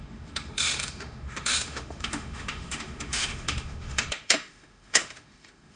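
Ratchet wrench clicking in short bursts as it is swung back and forth, tightening the bolts and nuts that hold the mounting brackets to a solar panel's frame.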